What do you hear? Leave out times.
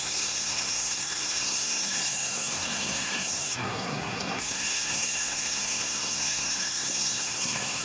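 Motor-driven wood lathe running while a hand chisel cuts into a spinning log, a loud steady hiss of wood being shaved over the hum of the motor.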